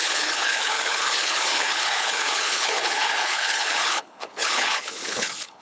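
A saw blade cutting a vent hole through a wooden panel wall, a steady, loud cutting noise that stops about three and a half seconds in, followed by a couple of short knocks.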